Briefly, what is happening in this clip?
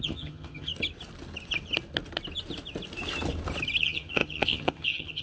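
Wyandotte chicks peeping constantly: many short, high peeps overlapping in a steady stream.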